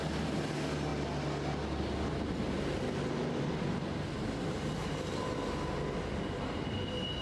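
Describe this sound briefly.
Intermodal freight train's container flat wagons rolling past, a steady rumble of wheels on rail.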